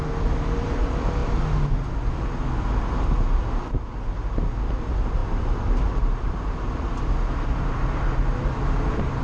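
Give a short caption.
In-car sound of a car being driven hard on a race track: the engine note rises and falls as it revs, under heavy wind and road noise in the open cockpit.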